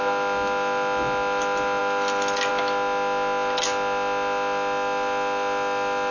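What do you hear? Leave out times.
A steady, unchanging hum with a high tone holds throughout.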